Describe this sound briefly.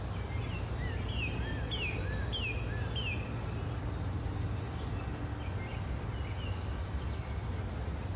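Outdoor nature ambience: an insect chirping in a steady, rapid, high-pitched pulse, with a few short high sweeping calls now and then. A constant low rumble runs underneath.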